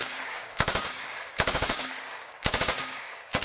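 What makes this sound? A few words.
submachine gun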